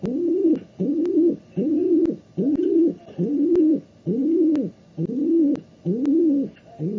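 Pigeon cooing in a quick run of short calls that rise and fall in pitch, about two a second, with sharp clicks among them.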